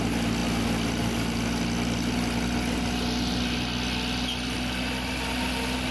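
John Deere 322 garden tractor's liquid-cooled 18 hp three-cylinder Yanmar gasoline engine running steadily at low throttle while the tractor drives along.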